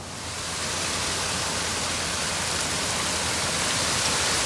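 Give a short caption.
Water rushing into a drain beneath a rusty grate at the lake's edge.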